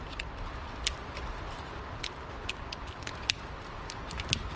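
Irregular small clicks and crackles of old corrugated plastic split loom being worked by hand onto a wiring harness, over a steady background hiss.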